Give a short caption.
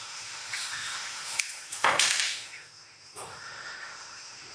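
Handheld snap-fastener pliers being worked on a padded fabric bag, punching a hole for a snap.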